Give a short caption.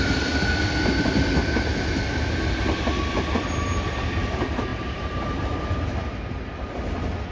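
Italo ETR 675 high-speed electric train pulling out.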